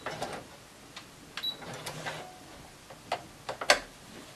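Brother sewing machine being handled and set up for a stitch: scattered clicks and taps, with a couple of short high beeps and a brief low motor hum about two seconds in. The sharpest click comes near the end.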